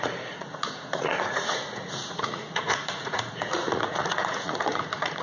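Irregular light plastic clicks and taps as fingers press hard on the dust-bin door release button of a Kobot RV353 robot vacuum. The latch is jammed and the door does not open.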